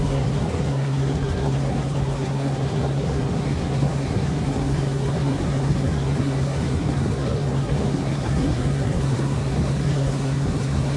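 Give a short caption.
Helicopter in flight: engine and rotor running steadily, a constant low hum with no change in pitch.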